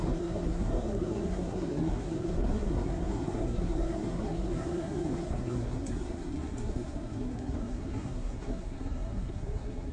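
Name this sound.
car engine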